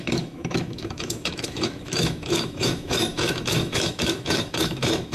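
Steady run of sharp metallic clicks, about four or five a second, from the aluminium clamp bar of a belt-fastener installation tool being set onto its base and its hand knobs turned down to hold the belt in place.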